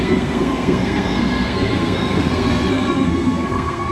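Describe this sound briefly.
Alstom ED250 Pendolino electric high-speed train accelerating away on departure: a high electric whine of several steady tones, one slowly rising in pitch, over the rumble of its wheels on the rails.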